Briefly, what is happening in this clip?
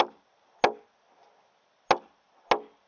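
A blade chopping a notch into a round wooden pole.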